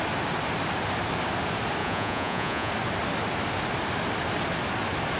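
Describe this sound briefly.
Steady, even rushing noise with no distinct strikes, calls or voices.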